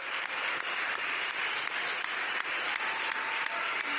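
An audience clapping steadily, a dense, even applause.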